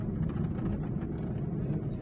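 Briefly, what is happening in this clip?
Road noise from a moving vehicle: a steady low rumble of engine, tyres and air rushing past.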